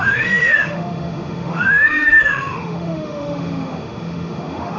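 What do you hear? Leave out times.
Two domestic cats caterwauling at each other in a face-off.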